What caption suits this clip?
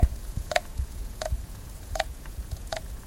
Sound effects > Objects / House appliances
Nespresso Machine Making Coffee and Coffee Drops
The sound of an espresso coffee machine making coffee in the morning. At the end, there is also the sound of the coffee drops into the cup. Recorded with a zoom h1 essential.
bar, coffee, drops, espresso, italian, italy, machine, nespresso